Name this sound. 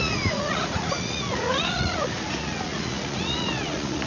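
kitten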